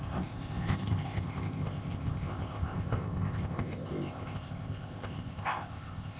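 Steady low hum of an idling car engine. A brief high-pitched sound stands out near the end.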